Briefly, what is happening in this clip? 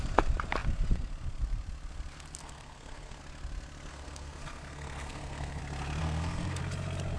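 AMC Eagle's engine revving in repeated surges as the four-wheel-drive car tries to pull out of soft beach sand where it is stuck.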